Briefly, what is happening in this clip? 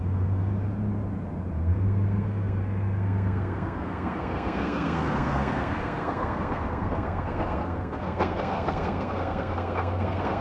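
Airport ramp noise: the engines of ground-service vehicles running.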